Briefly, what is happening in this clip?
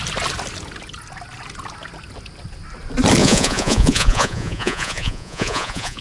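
Water streaming and dripping from a mesh keepnet full of carp as it is lifted out of shallow water, with sloshing and splashing.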